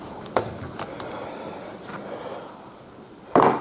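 Plastic clicks and handling rustle as the top air-filter cover of a Perla Barb 62cc chainsaw is unlatched and lifted off, with a sharp click about half a second in and a louder knock near the end.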